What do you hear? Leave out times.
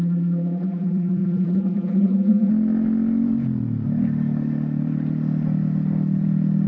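Yamaha XSR155's single-cylinder engine running through a DIY exhaust, its pitch dropping and climbing again several times as the bike is ridden, with scattered knocks and rattles from riding an uneven road.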